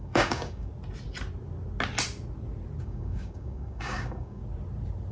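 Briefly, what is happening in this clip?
Makruk (Thai chess) pieces being set down on the board with sharp clicks.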